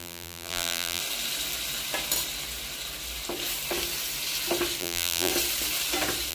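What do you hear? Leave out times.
Chopped shallots, curry leaves and green chillies sizzling in hot oil in a frying pan, with a wooden spatula scraping and stirring against the pan.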